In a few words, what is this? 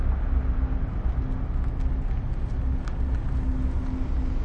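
car engine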